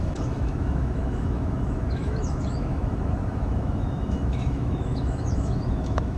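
Steady low outdoor rumble with a few small birds chirping in short bursts; about five and a half seconds in, a single sharp click of a putter striking a golf ball.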